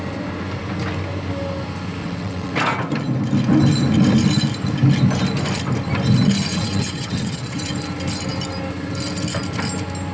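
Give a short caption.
Komatsu PC200 hydraulic excavator's diesel engine running steadily while it digs and loads rock and soil into a dump truck.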